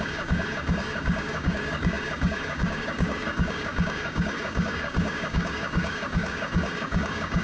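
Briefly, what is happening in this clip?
Electric starter cranking a Farymann diesel engine over without it firing, with an even pulse as it turns, to draw fuel up through the injection pump for bleeding.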